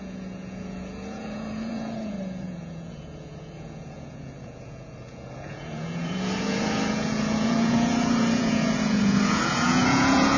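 Four-wheel-drive SUV engine working up a muddy track, the revs rising and easing off. About halfway through it gets louder and the engine pitch climbs, with a hiss of tyres in the mud, and the revs drop sharply near the end.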